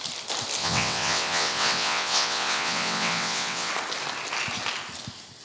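Congregation applauding, a fairly faint spread of many hand claps that dies away about four and a half seconds in.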